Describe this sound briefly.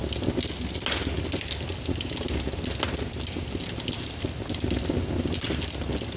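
Crackling fire: irregular sharp pops and snaps over a steady low rush.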